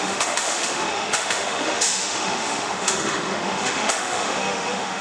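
Loud, steady industrial din with a low hum. About half a dozen sharp metallic knocks or clanks fall through it at uneven intervals, typical of heavy machinery and steel being handled.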